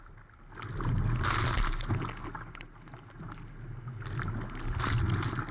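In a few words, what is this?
surf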